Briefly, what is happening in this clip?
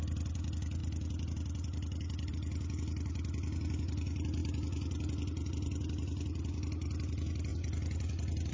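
Supercharged Harley-Davidson V-Rod's liquid-cooled V-twin idling steadily through its exhaust, a deep even rumble with no revving.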